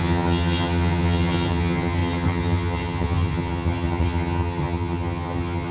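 Marcopolo G7 intercity coach's diesel engine pulling away: a deep, steady rumble.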